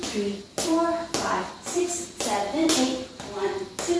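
A woman counting dance steps aloud, with sharp taps and scuffs of boots stepping on a tile floor between the counts.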